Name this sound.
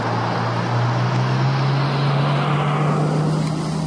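car engine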